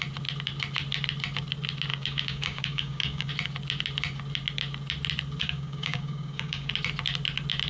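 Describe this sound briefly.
Continuous fast typing on a Geonworks W1-AT mechanical keyboard in its plateless build, with a 1.2 mm PCB, lubed Gateron Raw linear switches and GMK doubleshot ABS keycaps.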